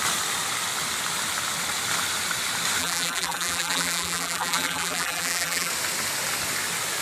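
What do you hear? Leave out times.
Floating pond fountain spraying, a steady splashing rush of falling water.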